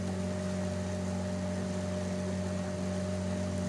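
Small boat's outboard motor running at a steady cruising speed, one even engine note, with a short bump near the end.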